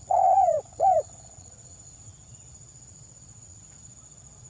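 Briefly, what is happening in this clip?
Spotted dove cooing.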